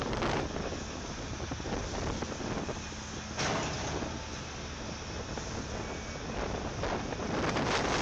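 Komatsu PC8000 hydraulic excavator running, a loud steady low rumble mixed with heavy wind buffeting on the microphone, with a few brief thumps.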